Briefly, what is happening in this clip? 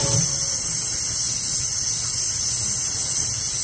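Hot-air rework tool blowing steadily, a continuous high-pitched hiss, as it reflows the solder under a newly placed LED.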